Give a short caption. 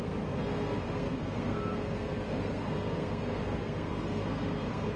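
Inside a battery-electric 2022 New Flyer XE40 bus with a Siemens ELFA2 drive: steady road and cabin noise under a constant hum.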